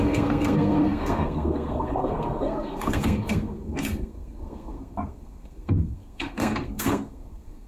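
Candy front-loading washing machine: its running hum dies away within the first second or so, then the rotary program selector dial clicks sharply several times as it is turned through its positions, the loudest clicks near the end.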